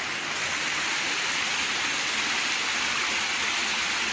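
Storm runoff rushing in a steady cascade down a flight of concrete steps that it has overflowed after a heavy hailstorm.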